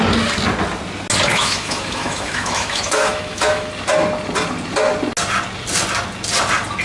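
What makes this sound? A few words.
knife chopping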